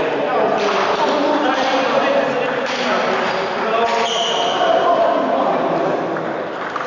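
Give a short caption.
Table tennis balls clicking off the table and bats in rallies, several tables at once, over a steady background of people's voices.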